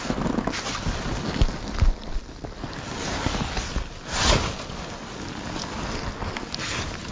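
Water splashing and dripping as a landing net holding a freshly caught pike is lifted onto an inflatable boat's tube. Knocks and rustling from the handling come with it, a louder burst about four seconds in, and wind on the microphone throughout.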